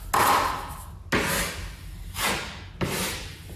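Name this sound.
taping knife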